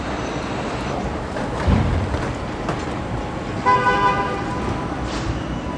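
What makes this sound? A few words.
horn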